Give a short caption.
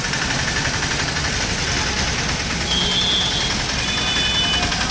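Busy street traffic in slow, congested flow, with the engines of buses, auto-rickshaws and motorbikes running close by as a steady hum.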